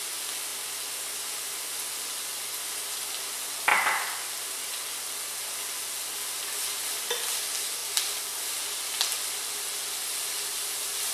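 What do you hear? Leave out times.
Parsley and dried tofu sizzling in a nonstick pan as they are stir-fried with wooden chopsticks: a steady frying hiss, with a few sharp knocks of utensils.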